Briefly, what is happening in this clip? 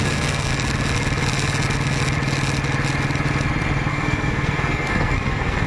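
Motorcycle running steadily on the move: a constant engine drone under dense wind and road noise.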